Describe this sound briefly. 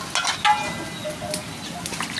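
Water in an aluminium basin.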